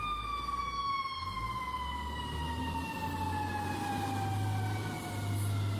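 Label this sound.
fire truck siren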